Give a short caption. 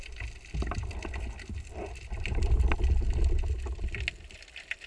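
Underwater hiss and fine crackling.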